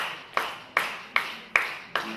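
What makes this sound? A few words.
clapping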